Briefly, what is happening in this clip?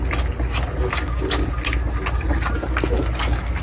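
A litter of 26-day-old German shepherd x Belgian puppies lapping and slurping from a shared bowl of liquid food, a rapid, irregular run of small clicks.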